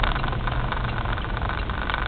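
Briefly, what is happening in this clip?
A car driving at low speed, heard from inside the cabin: a steady engine and road-noise rumble with scattered light clicks.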